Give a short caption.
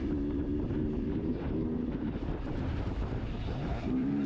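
Dirt bike engine running while riding, its revs rising and falling again and again as the throttle opens and closes.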